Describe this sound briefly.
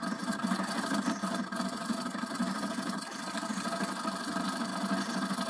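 A thin metal file rasping back and forth across a steel rifle barrel, cutting a dovetail notch for a front sight.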